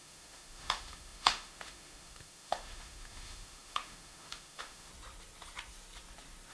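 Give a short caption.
Trading-card box and packaging being opened by hand: scattered light clicks, taps and rustles of cardboard.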